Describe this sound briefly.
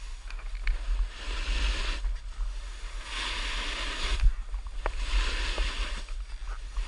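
Snowboard riding through slushy spring snow.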